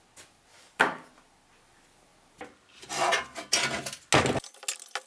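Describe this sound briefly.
Metal microwave-oven parts and hand tools clinking, knocking and rattling against a wooden workbench as the oven is taken apart. The noise comes in several bursts.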